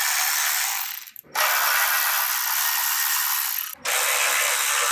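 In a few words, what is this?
electric ratchet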